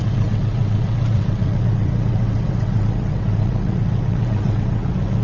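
Off-road vehicle's engine idling steadily, a constant low hum.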